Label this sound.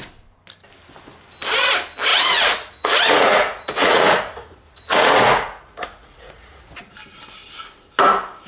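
cordless drill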